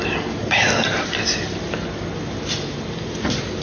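A man whispering quietly, loudest about a second in, over a faint steady low hum.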